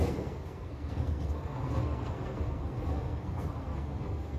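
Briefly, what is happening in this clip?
Steady low rumble of a cargo ship's machinery.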